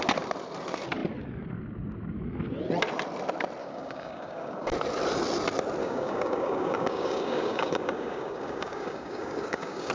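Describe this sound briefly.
Skateboard wheels rolling on smooth concrete, with sharp wooden clacks from tail pops and the board landing as flatground flip tricks are done, several times over.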